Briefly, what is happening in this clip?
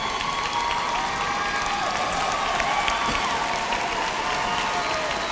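An audience applauding at length, with many voices shouting and whooping through the clapping.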